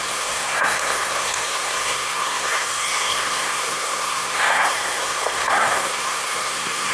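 Thunderstorm audio played back fifteen times faster: a steady hiss with scattered crackles, a few sharp ones about half a second in and longer crackly bursts about four and a half and five and a half seconds in. The crackling is the sped-up thunder.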